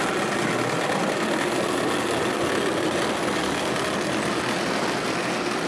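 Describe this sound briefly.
Vintage Lionel 250 tinplate O-gauge electric locomotive running with its train of freight cars: a steady mechanical running noise from its motor and the wheels on the track, swelling and easing as the train goes round the layout.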